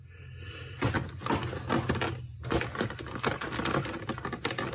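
Hard plastic game pieces clicking and knocking against a plastic box tray as they are handled: a run of irregular sharp clicks, with a louder knock near the end.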